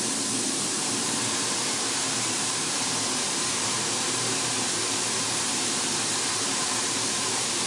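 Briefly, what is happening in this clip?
Laboratory shotcrete spray nozzle (Sika MiniShot) spraying mortar with compressed air: a steady hiss.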